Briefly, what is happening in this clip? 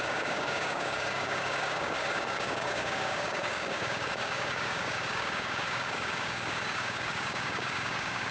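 Motorcycle engine running under way with wind and road noise.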